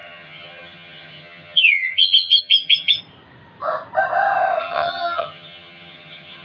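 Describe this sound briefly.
Chestnut-capped thrush (anis kembang) singing in short bursts of clear whistled notes.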